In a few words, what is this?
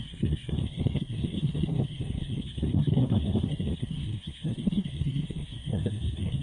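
insects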